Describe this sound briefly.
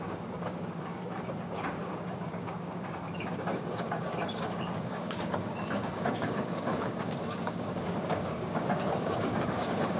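Hitachi crawler excavator travelling on its steel tracks.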